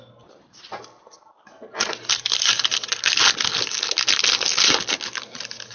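Shiny wrapper of a 2015 Panini Clear Vision football card pack being torn open and crinkled by hand: a few faint handling ticks, then a dense crackling run from about two seconds in that stops just before the end.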